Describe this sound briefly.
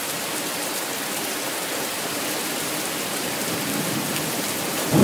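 Steady rain falling through a thunderstorm.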